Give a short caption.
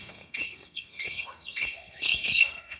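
Birds chirping in short, high-pitched bursts, several in quick succession.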